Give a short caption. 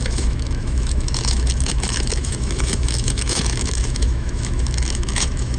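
Cellophane shrink wrap being picked at, peeled and torn off a plastic DVD jewel case: irregular crackling and crinkling of the thin plastic film, over a steady low hum.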